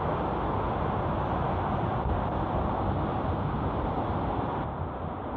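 Loud, steady rush of whitewater in a rock gorge around a kayak, easing slightly near the end.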